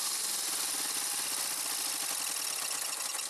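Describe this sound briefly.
Ural motorcycle's flat-twin engine running loudly and steadily at idle, with an even pulsing beat.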